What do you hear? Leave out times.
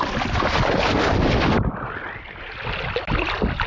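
Water splashing and sloshing right at a GoPro mounted on a swimming dog, with wind buffeting the microphone.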